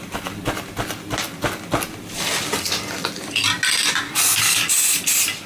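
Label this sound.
spray can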